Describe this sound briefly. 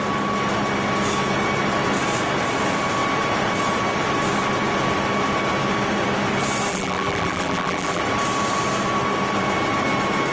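Ship's engine-room machinery running.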